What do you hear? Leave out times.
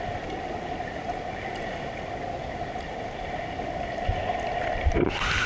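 Muffled, steady rush of churning waterfall water heard from underwater through a GoPro housing.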